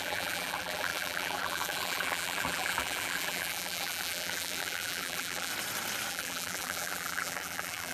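Water poured into a hot saucepan of dry-roasted coriander seeds, sizzling and hissing hard as it flashes to steam; the hiss eases after about nine seconds. A few clicks of a metal spoon against the pan come near the end.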